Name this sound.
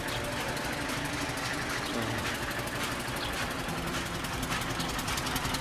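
car engine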